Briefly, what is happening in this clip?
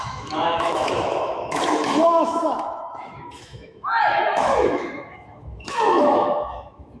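People's voices talking and calling loudly in a large echoing badminton hall, with a few short racket-on-shuttlecock hits and thuds between them.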